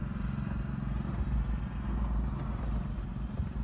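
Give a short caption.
Steady low mechanical hum like an engine running at a distance.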